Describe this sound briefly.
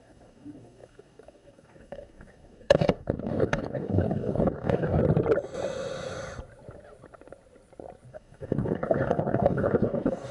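Scuba diver breathing through a regulator underwater.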